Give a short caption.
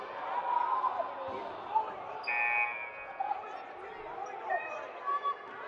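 Many voices of players and spectators chatting in a gymnasium, with dodgeballs now and then bouncing on the hardwood court.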